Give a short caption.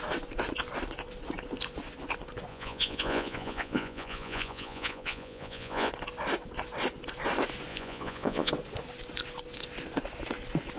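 A person eating spicy instant noodles: slurping and chewing, with many short wet mouth clicks and smacks.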